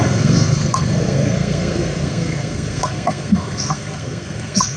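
Outdoor ambience: a low rumble that fades after about two seconds, with several short sharp clicks, three of them in quick succession around the middle, and a few brief high hisses.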